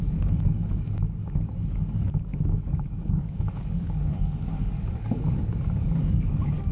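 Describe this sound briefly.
Steady low rumble of wind buffeting an action camera's microphone together with mountain bike tyres rolling over a dirt trail.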